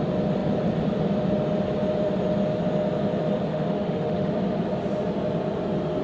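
PDQ Laserwash 4000 car wash dryer blowers running with a steady roar and one steady tone running through it, heard from inside the car.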